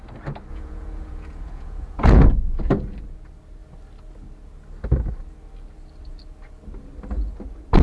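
Several heavy thuds, the loudest about one and a half seconds in and at the very end, with smaller knocks between, over a steady low hum.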